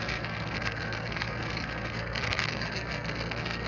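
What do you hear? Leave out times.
A motorbike riding along a paved road: steady engine and road noise.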